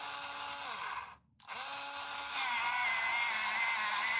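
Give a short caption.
X-ACTO Mighty Mite electric pencil sharpener motor running as a pencil is held in and sharpened, its hum dipping and wavering in pitch while the blade cuts.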